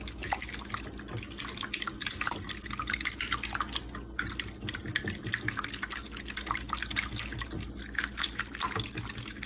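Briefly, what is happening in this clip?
Metal wire whisk beating raw eggs in a bowl: a fast, uneven run of wet splashes and light clicks.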